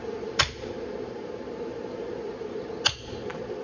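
Two hammer blows on a hand-held H13 hot cut tool driven into a red-hot steel railroad spike on an anvil, about two and a half seconds apart, each a sharp metal strike with a brief high ring. A steady hum runs underneath.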